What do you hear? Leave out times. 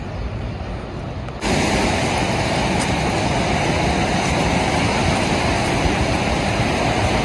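Ocean surf breaking on a sandy beach.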